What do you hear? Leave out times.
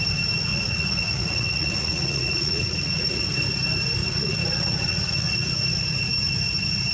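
A steady high-pitched drone holds one pitch, with its overtones, throughout.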